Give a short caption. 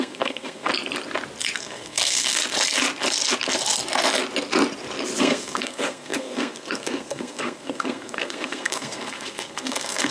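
Close-up crunching and chewing of flaky chocolate-coated puff pastry (palmier carré), mixed with the crinkle of a paper wrapper being handled and peeled.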